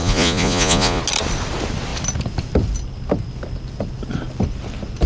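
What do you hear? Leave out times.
Fishing rods and tackle being handled in a kayak.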